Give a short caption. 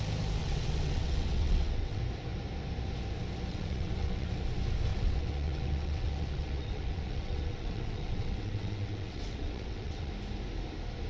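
Volvo B9TL double-decker bus under way, heard from inside the upper deck. The diesel engine runs as the bus drives, its note changing a few times, together with road and tyre rumble.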